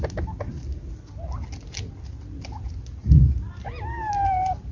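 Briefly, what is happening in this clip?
Spurfowl pecking seed from a plastic bottle feeder: faint scattered clicks of beaks on plastic and seed.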